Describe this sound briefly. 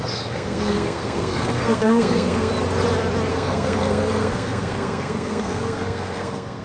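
Bees buzzing: a steady hum of many bees.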